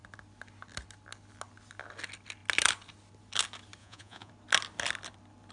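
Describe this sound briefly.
AA batteries being fitted into the plastic battery compartment of a plush toy dog.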